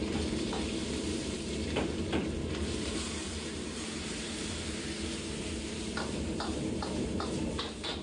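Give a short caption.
High-flame gas wok burner running with a steady rush under a carbon-steel wok.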